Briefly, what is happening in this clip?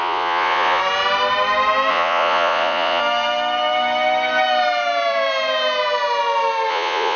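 Federal Signal 3T22 outdoor warning siren sounding the attack signal.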